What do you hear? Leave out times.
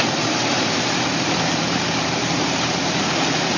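Rolls-Royce Merlin V12 aero engines running on ground test stands with their propellers turning.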